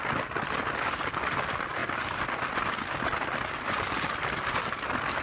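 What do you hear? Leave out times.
Steady rush of wind and road noise on the microphone of a motor scooter riding at speed, with no clear engine note.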